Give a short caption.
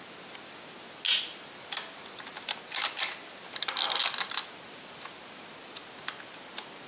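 Minolta Hi-Matic 7s rangefinder's leaf shutter being cocked and fired by hand. There are five loud, sharp shutter clicks, with short rattling, ratcheting clicks of the film advance between them. This is a test of whether the shutter blades, just cleaned of sticking with lighter fluid, now move freely.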